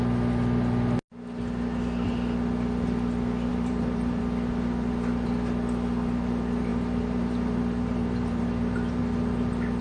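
Steady hum of aquarium equipment with water trickling through an egg tumbler. It cuts out for a moment about one and a half seconds in, then carries on unchanged.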